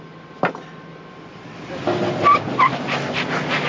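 A 2005 Lexus GX470's 4.7-litre V8 building revs as it climbs a rock ledge, with tyres scrubbing and crackling on the slickrock. Two short high squeaks come a little after halfway, and a single sharp knock comes under a second in.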